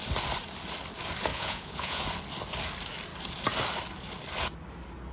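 A hand in a disposable plastic glove tossing seasoned cucumber strips in a stainless steel bowl: crinkling of the plastic glove and wet squishing of the vegetables, with a few sharp clicks. It cuts off abruptly about five seconds in.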